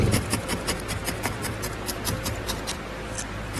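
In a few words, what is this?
felting needle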